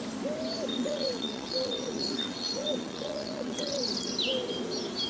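Birds calling: a dove cooing in short, low, arched notes repeated about every half second, while small songbirds chirp and trill thinly high above. A faint steady hum runs underneath.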